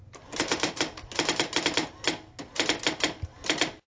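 A rapid run of sharp clicking strikes in irregular clusters, about twenty in all, that cuts off abruptly at the end.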